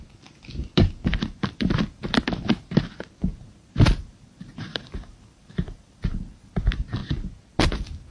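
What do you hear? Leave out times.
Handling noise on a phone's microphone: irregular taps, knocks and small thumps.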